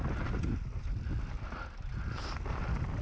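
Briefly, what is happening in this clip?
Mountain bike riding fast down a rough dirt trail: heavy wind buffeting on the microphone, with the bike's running noise and many short rattles and knocks as it goes over rough ground.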